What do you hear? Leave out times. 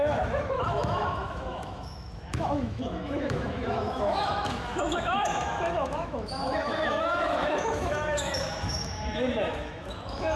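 A basketball bouncing on the court floor, repeatedly, among indistinct shouts and talk, all echoing in a large sports hall.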